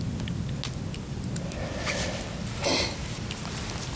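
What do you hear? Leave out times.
Campfire crackling.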